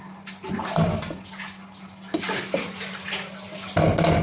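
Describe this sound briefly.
Cleaver chopping raw duck on a thick wooden chopping block: irregular sharp chops.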